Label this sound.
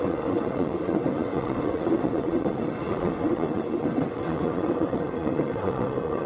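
level crossing bell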